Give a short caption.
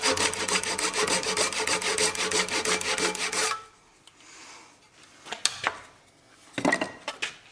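Hand saw cutting through a wooden board held in a bench vise.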